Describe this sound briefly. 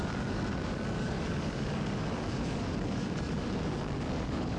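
Rotax Max Junior 125cc single-cylinder two-stroke kart engine at racing speed, its pitch climbing steadily along each straight and dropping sharply as the kart slows for a corner, several times over.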